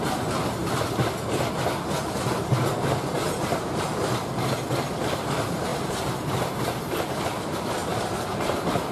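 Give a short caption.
Freight train of covered hopper wagons rolling past at a steady speed: the wheels run over the rails with an even, continuous noise flecked with small clicks.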